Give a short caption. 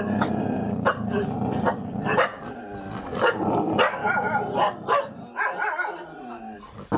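A Kombai dog growling and snarling at someone close by: a long rumbling growl with pitched snarls.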